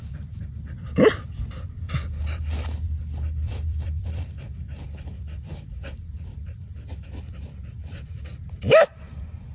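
A dog gives two short barks, one about half a second in and a louder one near the end, with faint panting in between.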